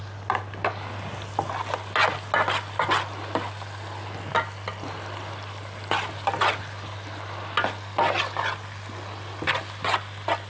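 Metal spoon stirring seasoned raw chicken pieces in a metal baking tray, with irregular clinks and scrapes against the tray over a faint steady low hum.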